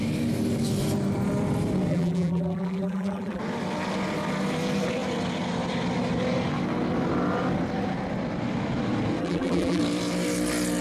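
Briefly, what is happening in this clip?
A pack of sports and GT race cars, including open-cockpit prototypes and Porsche 911-style GT cars, running past on the track under power. Several engines overlap at once, their notes rising and falling as they accelerate and change gear.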